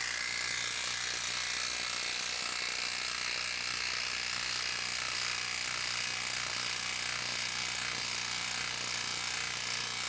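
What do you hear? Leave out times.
Hilti brushless half-inch impact wrench hammering steadily as it drives a 6-inch TimberLOK screw into a log round.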